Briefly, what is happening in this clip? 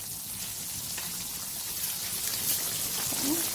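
Chopped beef sizzling and simmering in its own juices in a frying pan: a steady crackling hiss.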